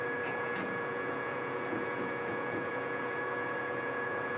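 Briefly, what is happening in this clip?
Precision Matthews PM1440TL metal lathe running steadily at speed, a loud whine of several steady pitches.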